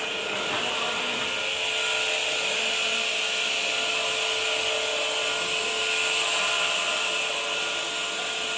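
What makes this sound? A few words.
power saw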